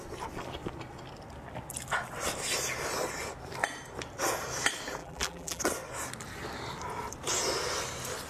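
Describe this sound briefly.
Eating sounds from a spiced sheep's head: irregular biting, chewing and tearing of the braised meat, with clicks and smacks and a few louder bursts of mouth noise.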